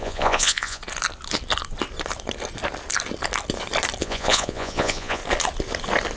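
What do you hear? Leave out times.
A person chewing and crunching food close to the microphone, a dense crackle of bites.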